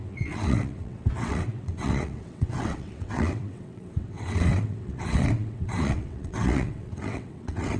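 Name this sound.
spoon scraping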